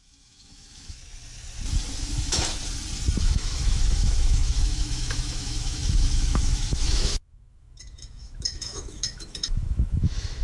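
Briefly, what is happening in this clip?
Kitchen sounds on an electric stove.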